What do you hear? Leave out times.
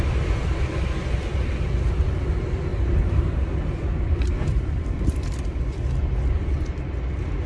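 A car being driven, heard from inside the cabin: a steady low rumble of engine and road noise.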